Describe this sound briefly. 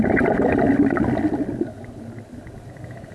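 Scuba divers breathing through their regulators underwater.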